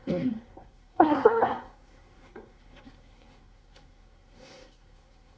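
A person coughing: a short cough just after the start, then a louder one about a second in. Fainter rustling of examination gloves being pulled on follows.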